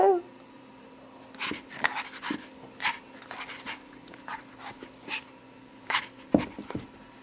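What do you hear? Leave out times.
English Toy Spaniel puppy barking in a long string of short barks while stuck on a chair.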